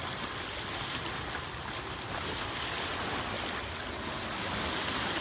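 Wind buffeting the microphone, a steady low rumble, over small waves lapping against a rocky shoreline.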